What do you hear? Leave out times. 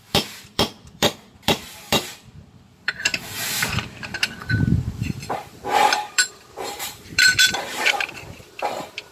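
Hand hammer driving steel shims tight between a concrete foundation pier and the slab, sharp metallic strikes.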